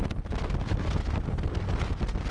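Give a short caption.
Wind buffeting the microphone over the steady low running of a Harley-Davidson V-twin motorcycle engine, heard on board while cruising at road speed.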